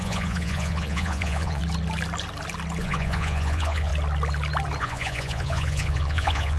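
Rain falling, a steady wash of water full of small drips and splashes, over a steady low drone.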